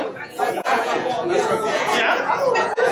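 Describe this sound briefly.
Several people's voices talking over one another.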